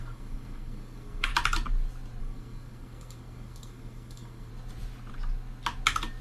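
Computer keyboard keys tapped in three short bursts, with a few fainter clicks between them, over a low steady hum.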